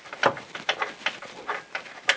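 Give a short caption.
Hand tools clicking and knocking on metal as suspension wishbone bolts are threaded in, with bursts of rapid clicks.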